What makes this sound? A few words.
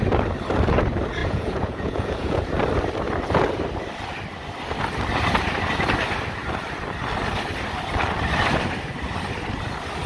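freight train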